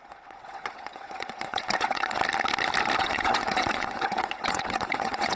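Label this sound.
water splashing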